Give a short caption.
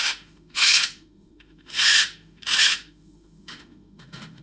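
The plastic link tracks of a 3D-printed model tank rasping as they are worked by hand. There are four short scrapes close together.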